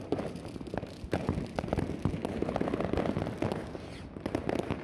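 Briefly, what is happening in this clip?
Fireworks going off in quick succession: a dense, continuous stream of bangs, pops and crackling from aerial shells bursting in the sky.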